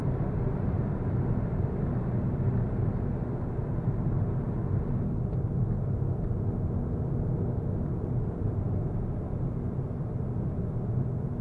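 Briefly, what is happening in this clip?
Car driving at steady road speed, heard from inside the cabin: a constant low rumble of engine and tyre road noise with a faint engine hum.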